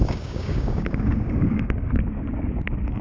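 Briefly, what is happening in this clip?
Heavy wind buffeting on a boat-mounted action camera's microphone, over water rushing and splashing past the hulls of a Nacra F16 catamaran sailing at speed.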